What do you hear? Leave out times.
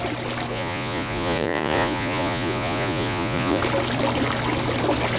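Hot tub water churning and bubbling steadily over a low steady hum.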